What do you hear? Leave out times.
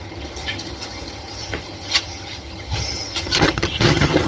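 Handling and movement noise close to a phone microphone: scattered clicks, knocks and rustles.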